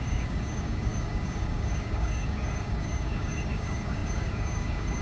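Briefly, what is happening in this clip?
Steady low rumble of a parked airliner and ground equipment at the gate, with a constant high-pitched whine running over it, heard muffled through the terminal window glass.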